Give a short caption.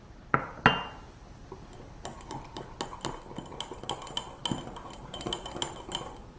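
Small wire whisk beating egg yolk and milk in a small glass bowl.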